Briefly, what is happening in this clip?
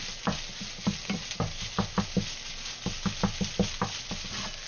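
Egg fried rice sizzling in a metal frying pan while a wooden spatula stirs and tosses it, with frequent sharp knocks of the spatula against the pan.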